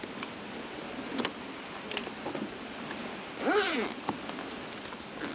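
Handling of a roof-rack awning bag: a few light clicks and rustles of the bag and its fittings, then a short squeak that rises and falls about three and a half seconds in, and another near the end.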